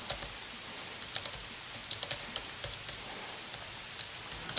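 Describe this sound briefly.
Typing on an Apple aluminium wired USB keyboard: a fast, irregular run of light key clicks, with a couple of brief pauses.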